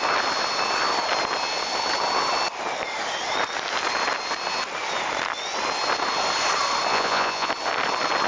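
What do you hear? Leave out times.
Super Turbo 800 scooter under way.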